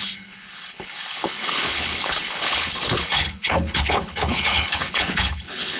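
Old rear coil spring being worked loose by hand from its pocket on a lowered Ford Crown Victoria rear axle. Irregular metal scraping and rubbing with scattered knocks and clicks begin about a second in.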